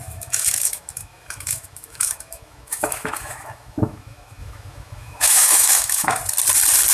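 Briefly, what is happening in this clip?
A clear plastic piping bag crinkling and rustling as it is handled and filled with cake batter, with a rubber spatula scraping and tapping against the bowl.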